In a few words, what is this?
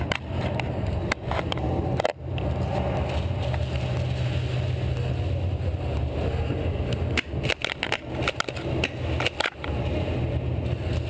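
movement noise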